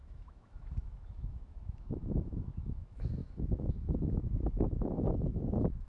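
Wind buffeting the microphone: a low rumble that gets louder and gustier about two seconds in.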